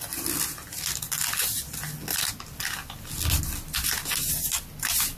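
A sheet of origami colour paper being folded and creased by hand: faint, scattered crinkles and crackles of the paper, with a soft thump about three seconds in.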